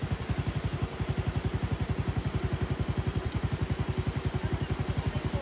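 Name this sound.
engine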